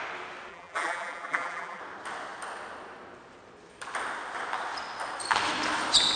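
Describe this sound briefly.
Celluloid-style table tennis balls clicking and bouncing irregularly on table tops and the hall floor, with a few short high squeaks.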